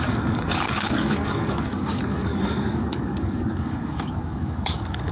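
Hands handling a plastic screen-protector alignment tray and film, giving a few sharp clicks and crinkles over a steady low background noise.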